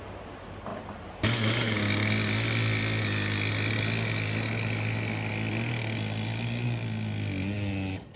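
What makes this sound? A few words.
chainsaw engine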